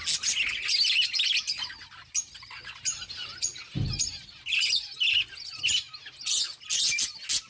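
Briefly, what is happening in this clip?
Budgerigars chirping and chattering in a dense, fast run of high chirps, with a few low thumps.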